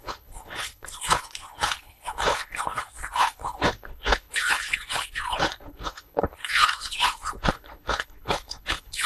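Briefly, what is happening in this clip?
Close-miked biting and chewing of frosted moulded ice pieces: a dense, continuous run of crisp cracks and crunches as the ice breaks between the teeth.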